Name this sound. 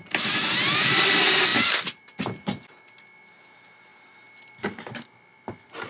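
power drill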